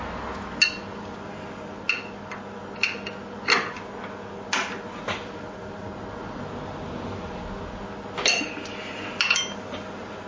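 Sharp metallic clinks and clicks of a steel wrench on a milling machine's spindle nut as a flycutter is tightened into the spindle: about eight short ringing clinks, two close together near the end, over a steady low hum.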